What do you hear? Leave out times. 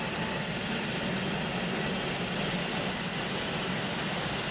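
Airbus EC145 helicopter running on the ground with its rotors turning: a steady turbine whine with a few high, thin tones over a constant rush of engine and rotor noise.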